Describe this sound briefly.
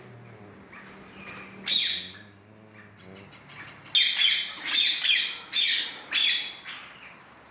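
Caged parakeets squawking.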